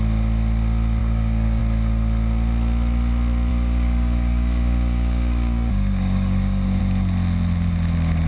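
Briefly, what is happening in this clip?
Cessna light aircraft's piston engine and propeller droning steadily in flight, heard from a camera on the cabin roof with wind rushing over the microphone.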